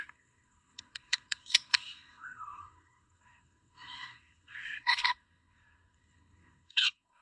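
Pet parakeets chattering. A short squawk, then a quick run of sharp clicks and chirps, a short falling whistle, more chattering calls, and one brief sharp shriek near the end.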